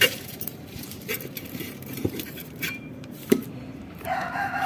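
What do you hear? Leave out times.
Scattered metal clicks and scrapes of pliers working old aluminium winding wire out of an electric motor's stator slots.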